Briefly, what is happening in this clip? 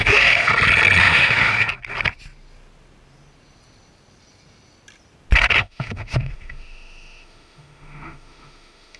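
Axial SCX10 radio-controlled crawler driving through dry brush and sticks: two bursts of crunching and scraping.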